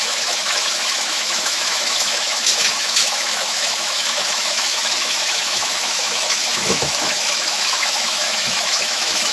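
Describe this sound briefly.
Shallow creek water running steadily over rocks, with a few scattered sharp knocks.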